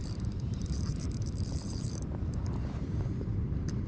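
Shimano Stella spinning reel's drag buzzing with rapid fine clicks as a freshly hooked fish strips line, stopping suddenly about two seconds in.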